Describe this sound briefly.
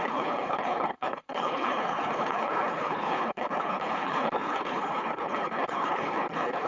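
A loud, steady rushing noise with no change in level.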